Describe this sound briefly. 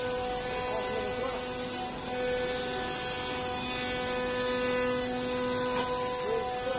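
CNC router spindle running at speed and milling into a wood-based board: a steady whine at one pitch, with a higher series of tones above it, over the hiss of the bit cutting and chips flying. The level swells and dips slightly as the cut goes on.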